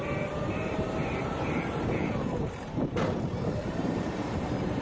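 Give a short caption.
JCB 3DX backhoe loader's diesel engine running hard under load in thick mud, with a slowly rising whine.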